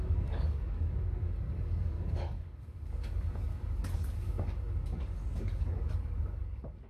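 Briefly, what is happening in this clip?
Low rumble of a train heard from inside the carriage as it rolls into a station, with scattered clacks from the wheels on the track and a few brief high squeals.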